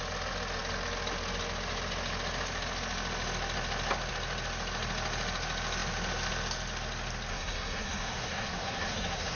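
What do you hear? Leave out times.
John Deere 3650 tractor's diesel engine running steadily while it drives a timber crane loading logs, with a few knocks over it.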